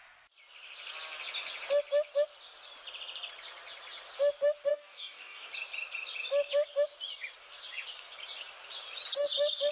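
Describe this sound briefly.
Woodland birdsong.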